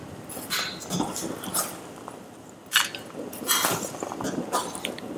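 Slotted stainless-steel spoon clinking and knocking against a steel pot and a metal tray as boiled mantis shrimp are lifted out and set down, roughly one knock a second, over the hiss of water boiling hard.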